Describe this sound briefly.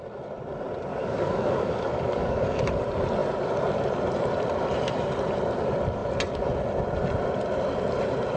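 Outdoor propane burner under a large stockpot, burning with a steady rushing noise.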